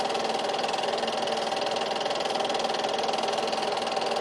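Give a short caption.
8mm film projector running: a steady mechanical whir and clatter that does not change.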